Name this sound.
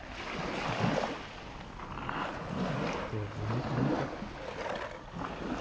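waves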